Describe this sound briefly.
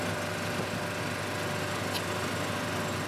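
Gator utility vehicle's small engine running steadily as it drives.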